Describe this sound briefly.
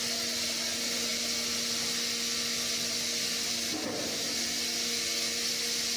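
Steady drone of heavy tunnelling machinery running, a constant hum under a hiss.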